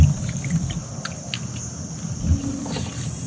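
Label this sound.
water splash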